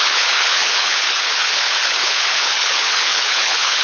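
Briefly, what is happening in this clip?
A steady, even hiss like static, with no separate knocks or clicks standing out.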